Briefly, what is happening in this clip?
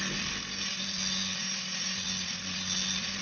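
Angle grinder with a grinding disc cutting into the steel edge of an old axe head, a continuous high whine over a steady motor hum.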